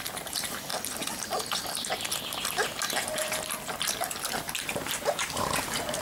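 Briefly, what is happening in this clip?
A litter of giant schnauzer puppies lapping and slurping milky food from a shared metal pan: a dense, irregular stream of wet licks and clicks, with a few brief squeaks scattered through it.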